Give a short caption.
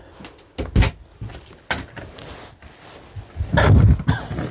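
An exterior door being unlatched and pushed open: a few sharp clicks from the handle and lock.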